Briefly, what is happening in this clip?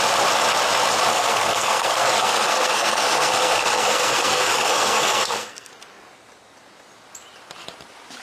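Homemade ball mill running: a 24-volt DC motor belt-driving a 4 by 8 inch PVC jar on rollers at around 100 rpm, making a loud, steady mechanical noise.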